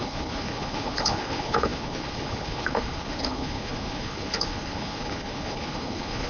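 Scattered computer mouse clicks, about half a dozen at irregular intervals, over a steady background hiss.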